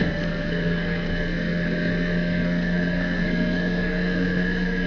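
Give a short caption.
Abarth racing car's engine heard from inside the cockpit at full throttle.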